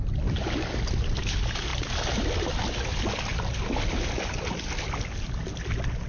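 A hooked coho salmon thrashing at the surface, with irregular splashes of water as it is fought toward the net.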